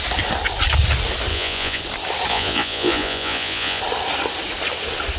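Footsteps through tall grass and weeds, with stems rustling and brushing against the legs, and a single sharp click about two and a half seconds in.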